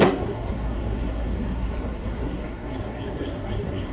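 A forklift engine running steadily under a single sharp clank about a quarter second in, as the steel frame is lowered onto the flatbed. In the second half comes a run of short rising chirps, about three a second.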